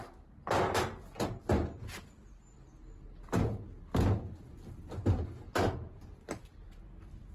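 A tumble dryer's side panel knocking against the cabinet as it is handled and pressed into place: about ten sharp knocks in two bursts, each ringing briefly.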